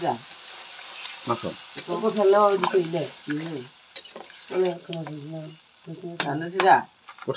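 A spatula stirring and scraping a thick frying meat curry in a metal kadai. Under a steady sizzle come repeated grating scrapes with a wavering pitch, and a few sharp clacks of the spatula against the pan.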